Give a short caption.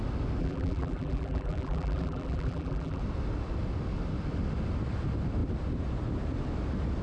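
Heavy wind rush over the microphone on a moving motorcycle, with the Kawasaki Z650's parallel-twin engine running underneath at a steady cruise.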